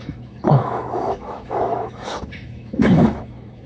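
Pit bull making several short pitched vocal sounds that fall in pitch, loudest about a second in and again about three seconds in, with quieter ones between.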